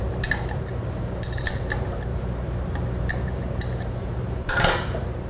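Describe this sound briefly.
Light, irregular metallic clicks and clinks of hand tools working the starter bolt as it is loosened to release the positive battery cable.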